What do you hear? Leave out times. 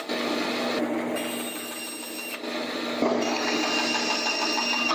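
Bandsaw running with a steady mechanical hum, cutting curved steam-bent wooden strips in half.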